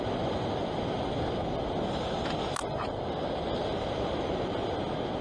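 Sea surging and washing over rocks with wind on the microphone, a steady rushing noise; a single short sharp click a little before the middle.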